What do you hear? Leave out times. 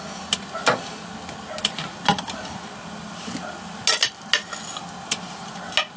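Kitchen knife chopping green pepper and ginger on a chopping board: irregular sharp taps of the blade on the board, with some scraping and clinks as the chopped pieces are pushed onto a plate. A faint steady hum runs underneath.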